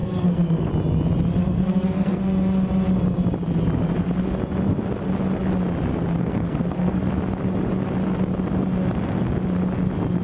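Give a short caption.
Multirotor drone's motors and propellers buzzing steadily in flight.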